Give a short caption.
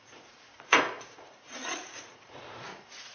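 Several sharp wooden knocks.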